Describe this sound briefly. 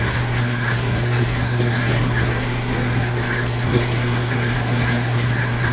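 Reef aquarium running: water trickling and dripping over a steady low hum.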